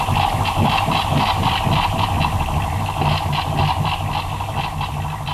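Microwave-oven turntable motor and its small reduction gearbox turning a DIY rotating platter: a steady low hum with a fast, uneven ticking from the gears.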